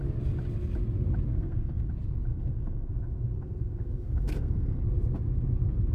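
A car's low rumble of engine and tyres on wet streets, heard from inside the cabin, with a faint steady ticking about three times a second. A single sharp thump comes about four seconds in.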